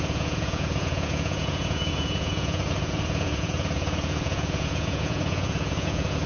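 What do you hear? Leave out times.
An air compressor runs steadily, supplying a paint spray gun. It makes a constant mechanical drone with a low hum.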